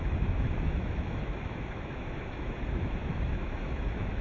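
Wind rushing over the microphone: a steady, rumbling noise.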